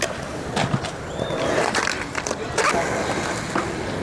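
Skatepark sounds: an irregular string of sharp clacks and knocks of wheels and boards on concrete, the loudest about three seconds in, over the steady noise of rolling, with faint voices.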